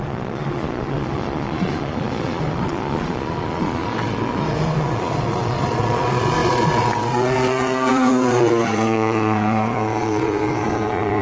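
Extra 330 radio-controlled aerobatic plane's engine and propeller during a low knife-edge pass. The note rises in pitch and grows louder as it approaches, peaks about seven and a half seconds in, then drops to a lower steady pitch as it goes by.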